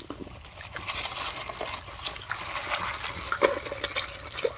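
Drink being sucked through a straw from a lidded plastic fountain cup: a soft, hissing slurp with small clicks, from about a second in until near the end.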